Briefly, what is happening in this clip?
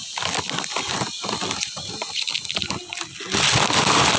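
Katuday (Sesbania grandiflora) leaves rustling and crackling right against the microphone as a hand pulls at the foliage. The rustling comes in two loud spells.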